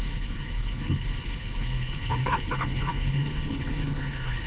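Car engine and road noise heard from a camera mounted on the outside of the car, a steady low rumble as it drives slowly along a street. The hum rises a little about halfway through.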